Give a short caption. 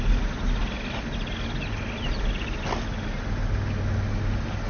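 Small birds chirping in the bush over the low hum of an idling vehicle engine.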